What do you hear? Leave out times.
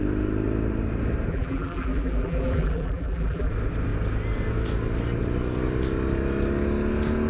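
BMW R1200GS boxer-twin engine accelerating hard through two rising pulls.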